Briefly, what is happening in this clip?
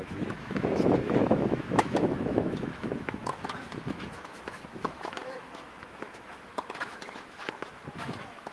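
Tennis ball struck back and forth by rackets in a rally on a clay court.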